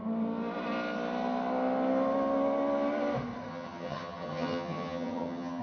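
Rally car engine approaching at high revs, its note held and easing slightly down, then dropping about three and a half seconds in with a few sharp cracks as the driver lifts off, before climbing again near the end.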